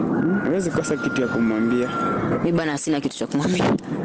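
Speech: voices talking, with no other sound standing out. A faint steady high tone sits under the voices for about two seconds in the first half.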